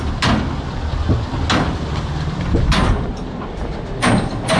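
Footsteps on a stone-paved lane: a handful of irregular steps over a low, steady rumble, cutting off abruptly just before the end.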